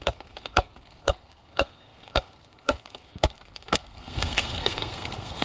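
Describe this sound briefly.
Heavy survival knife chopping and splitting pine wood: sharp wooden knocks, a few early on, scattered ones through a stretch of rustling.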